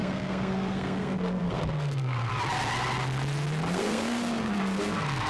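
Drift car's engine in second gear held at steady revs, then dipping and climbing again as the car is thrown into a handbrake-locked turn around a pylon, heard from inside the cabin. Tyres squeal in two spells, about halfway through and near the end, as the revs fall away sharply.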